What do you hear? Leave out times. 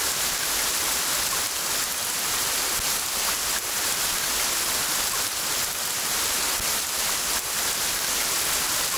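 Steady rain, an even hiss of falling drops with no breaks and no thunder.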